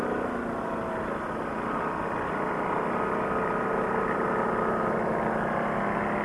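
Engine of a Yamaha ATV fitted with snow tracks, running steadily under way, its pitch shifting up and down with the throttle.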